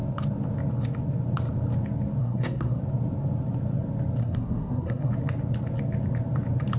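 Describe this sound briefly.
Sparrows Octo-Rake worked in and out of the keyway of a brass Wilson Bohannan padlock against a tension wrench, giving scattered faint metallic clicks and scrapes as it rakes the pins. A steady low hum runs underneath.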